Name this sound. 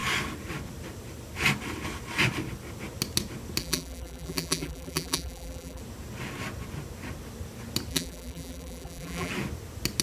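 computer mouse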